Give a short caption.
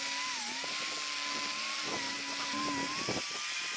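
Handheld angle grinder fitted with a sanding pad, running while it sands the bare wood of a log bench. Its motor whine dips briefly in pitch now and then as the pad bears down on the wood.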